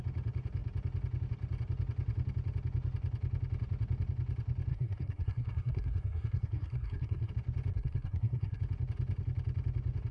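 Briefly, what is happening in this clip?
Vehicle engine idling steadily with a deep, even rumble, and faint higher engine sounds from the distance now and then.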